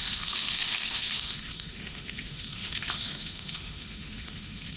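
Fish frying, a steady sizzle with crackles that swells louder about a second in and again around three seconds.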